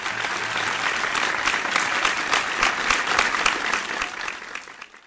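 Audience applause, dense clapping that builds and then fades out near the end.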